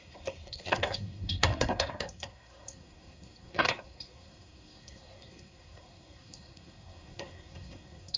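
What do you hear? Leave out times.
Kitchen utensils clinking and scraping against a vessel during bajji preparation.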